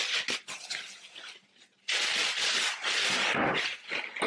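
Tissue paper rustling and crinkling as it is handled and tucked into a paper gift bucket, in two stretches with a short break about two seconds in.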